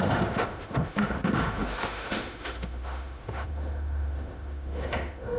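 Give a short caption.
Clatter of hand tools and plastic car parts being handled during reassembly: a run of short clicks, knocks and rubs.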